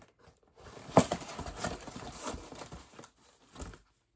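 A boxed appliance being handled: a sharp knock about a second in, then scraping and rustling of cardboard and packaging, and a softer thump near the end.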